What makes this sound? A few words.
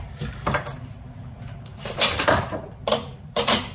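blender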